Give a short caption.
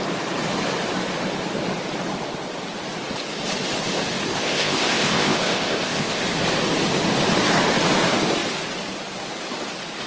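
Small waves breaking and washing up a sandy beach.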